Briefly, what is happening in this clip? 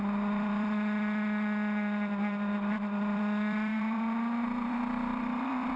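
Sport motorcycle's inline-four engine running at a steady cruise, its pitch slowly rising and falling as the throttle is rolled on and off through the curves, over a steady rush of wind.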